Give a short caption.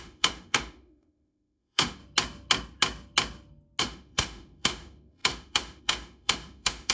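Ball-pein hammer tapping on steel locking pliers clamped onto a seized brake caliper bleed nipple, to shock the stuck thread loose.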